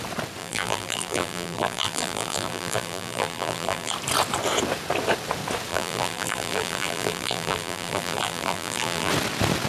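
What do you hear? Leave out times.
Close-miked eating sounds of a man chewing mouthfuls of oily chowmein and egg curry eaten by hand: wet chewing with many irregular sharp clicks and occasional crunches.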